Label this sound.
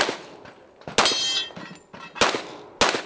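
gunshots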